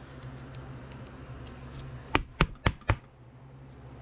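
Four quick knocks in under a second, about two and a half seconds in: a trading card and a clear plastic card holder tapped against a wooden tabletop by gloved hands.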